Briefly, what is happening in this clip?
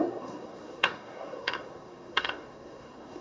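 A pool shot.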